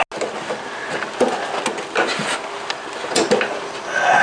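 A handful of faint, light clicks and taps as metal fuel lines are handled and pressed into a holder and rubber grommet, with some hand rustle.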